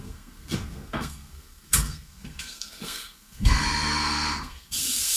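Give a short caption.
Inside a passenger train stopped at a platform: scattered knocks.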